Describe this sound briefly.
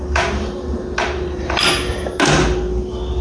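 Scattered metallic clinks and knocks of hand tools on a scooter engine's flywheel as a flywheel puller is worked.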